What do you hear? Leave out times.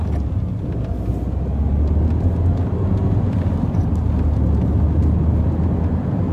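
A Mini's engine and road noise heard from inside the cabin.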